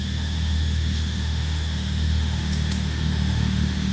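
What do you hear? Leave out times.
Steady, high-pitched drone of a chorus of insects such as crickets, running without a break.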